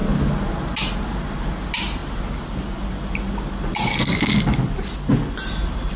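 A metal spoon and fork clinking against a ceramic plate while eating: about five sharp, separate clinks, the loudest a little past three and a half seconds in.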